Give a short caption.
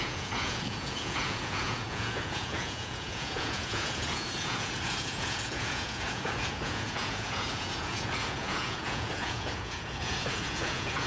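Intermodal freight wagons, pocket wagons loaded with semi-trailers, rolling past close by with a steady noise of wheels on rail.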